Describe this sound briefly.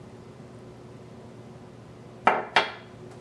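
The last of the chilled water trickling from a glass measuring cup into flour in a stainless steel bowl.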